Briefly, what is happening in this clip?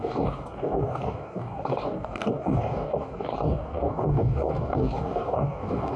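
A fishing surfski being paddled hard at sea: rhythmic paddle splashes over water rushing along the hull, the rush growing fuller and a little louder as the ski picks up speed on boat waves.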